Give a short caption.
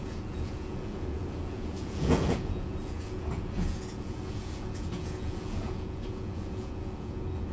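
Bombardier Flexity Outlook C low-floor tram running, heard from inside the passenger car: steady rumble of wheels on rail with a steady hum.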